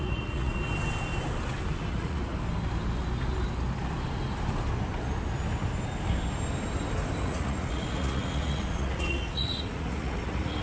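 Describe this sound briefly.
Road traffic.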